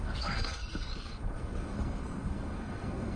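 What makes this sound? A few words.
rumble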